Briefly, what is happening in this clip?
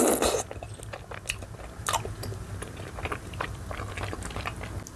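Close-miked eating of cheesy mala rosé tteokbokki: rice cakes and noodles slurped off chopsticks and chewed, with small wet mouth clicks. Several sharp, loud bursts break in between bites.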